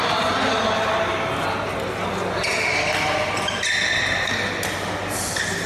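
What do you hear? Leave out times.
Badminton rackets striking a shuttlecock in a doubles rally: sharp hits at irregular intervals, over background chatter in a large hall.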